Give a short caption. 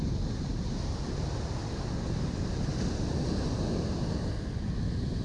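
Ocean surf breaking and washing over the sand, with steady wind buffeting the microphone.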